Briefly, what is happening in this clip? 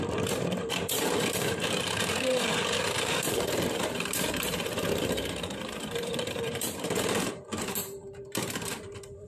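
Two Beyblade Burst tops, Z-Achilles and Winning Valkyrie, spinning and clashing in a B-33 plastic Bey Stadium: rapid clattering and scraping over a steady whir.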